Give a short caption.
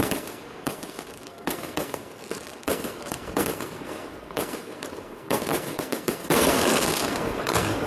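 Aerial fireworks display: shells bursting one after another in sharp bangs over a bed of crackling.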